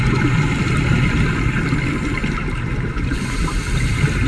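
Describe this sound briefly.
Underwater ambience through a camera's housing: a steady low drone.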